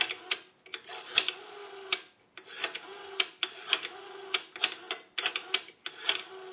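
Rotary dial of a Western Electric 236G payphone being dialed, several digits in a row. Each digit is a pull of the finger wheel followed by its spring-driven return, a steady whir with a string of sharp clicks.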